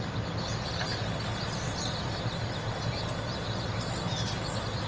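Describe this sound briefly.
A steady low engine hum.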